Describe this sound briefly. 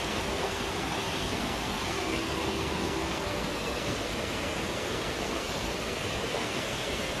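Steady rushing of water pouring over a stepped cascade below a small waterfall, an even hiss that holds at one level throughout.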